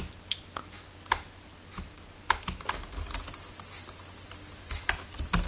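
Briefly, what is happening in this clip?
Keystrokes on a computer keyboard.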